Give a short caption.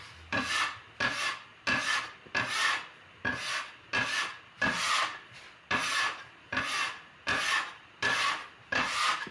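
Metal bench scraper scraping across a wooden pasta board, chopping through a crumbly mix of egg and flour.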